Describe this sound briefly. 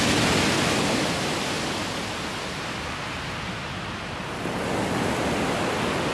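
Small waves breaking and washing up a pebble beach. Each wave is a rush of surf that swells and fades, about five of them.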